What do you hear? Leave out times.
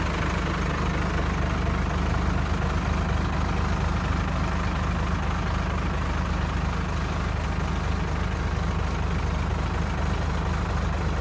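Freightliner FL70's 5.9 Cummins inline-six diesel idling steadily.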